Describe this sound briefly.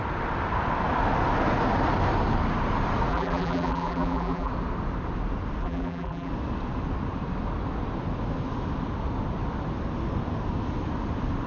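Steady street traffic rumble.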